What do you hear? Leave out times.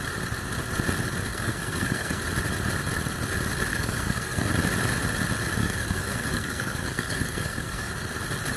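Suzuki motorcycle being ridden, its engine running steadily under a heavy, even rush of wind noise on the microphone, with gusty buffeting in the low end from a strong crosswind.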